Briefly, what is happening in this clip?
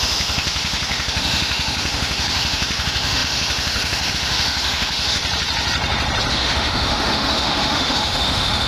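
Homemade circular sawmill: a stationary single-cylinder diesel engine running steadily, belt-driving a large circular saw blade as it rips a mahogany log lengthwise. The cut adds a high hiss over the engine.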